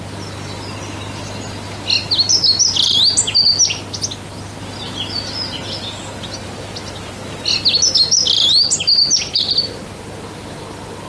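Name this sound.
bird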